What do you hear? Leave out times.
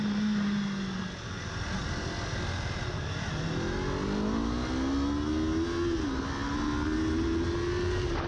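Motorcycle engine running under way, its pitch rising and falling with the throttle.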